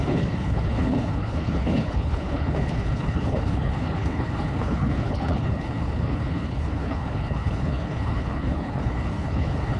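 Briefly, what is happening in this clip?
Running noise inside a JR Central 313 series electric train: a steady low rumble of wheels on rail.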